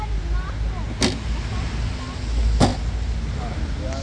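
Wind rumbling on the microphone, with two sharp knocks about a second and a half apart and faint voices in the background.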